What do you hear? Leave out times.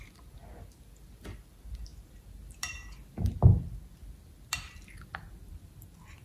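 Thick, wet slime being stirred and lifted with a spoon in a glass bowl: scattered sticky clicks and squelches.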